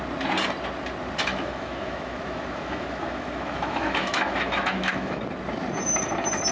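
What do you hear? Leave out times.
Caterpillar 312B hydraulic excavator's diesel engine running steadily while the boom, stick and bucket are worked, with repeated sharp metallic clanks and knocks from the arm and bucket.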